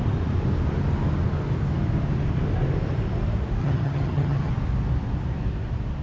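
Steady city street traffic noise, a dense low rumble of passing vehicles, easing slightly near the end.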